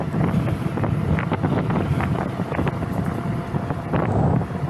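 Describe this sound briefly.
Wind rumbling on the microphone of a camera riding on a moving e-bike, steady throughout, with scattered small clicks and ticks.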